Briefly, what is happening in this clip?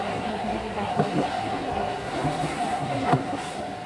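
Series E353 limited express electric train pulling into the station alongside the platform, its wheels clicking in quick, dense runs over the rail joints.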